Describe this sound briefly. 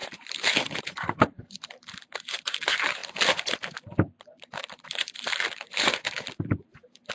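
Foil trading-card pack wrappers crinkling and tearing as packs are ripped open by hand, in repeated bursts with short pauses between them.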